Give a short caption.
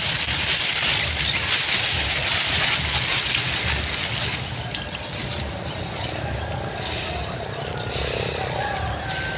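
An insect trilling steadily on one high, finely pulsed note.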